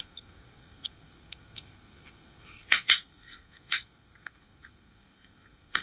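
Sharp plastic clicks from a battery quartz clock movement being handled and pressed into place: two close together about two and a half seconds in, another a second later, and one more near the end with two faint ones after it.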